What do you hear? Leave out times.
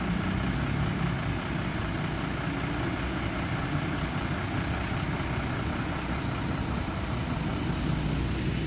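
Fire engine idling, its engine running steadily and evenly.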